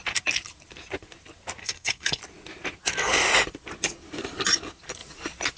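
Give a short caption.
Close-up eating of fried instant noodles: repeated loud slurps as forkfuls of noodles are sucked in, with chewing and a metal fork scraping and clinking on a ceramic plate between them.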